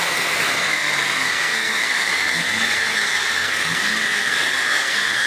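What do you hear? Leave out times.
Supercharged BMW M54 straight-six at full throttle on a chassis dyno during a power run, with the engine cooled down beforehand.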